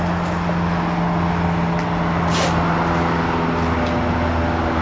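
Steady low mechanical hum with a constant droning pitch, and a short hiss about two and a half seconds in.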